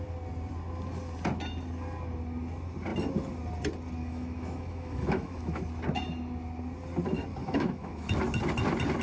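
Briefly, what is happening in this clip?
Cat 385C excavator's diesel engine running under load while its hydraulic hammer (breaker) works into frozen ground. Scattered knocks and clanks come first.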